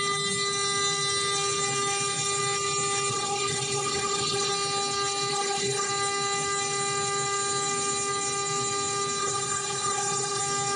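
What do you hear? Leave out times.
AccTek AKM1325 CNC router spindle carving a wooden column on its rotary axis: a steady high whine with a rough cutting noise beneath it.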